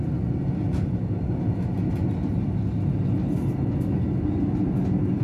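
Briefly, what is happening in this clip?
Steady running noise of a BLS RBDe 566 electric railcar heard from inside its driver's cab: wheels on rails and the drive's rumble, with a few faint steady tones.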